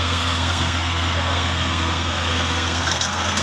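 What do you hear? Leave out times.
Diesel engines of a crawler bulldozer and a single-drum vibratory road roller running steadily while they work earth, a constant low drone.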